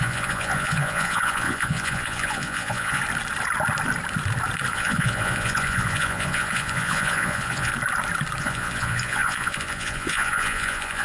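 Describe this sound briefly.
Underwater sound heard through a camera's waterproof housing: a muffled, steady wash of moving water with low churning, broken by many irregular sharp clicks and crackles.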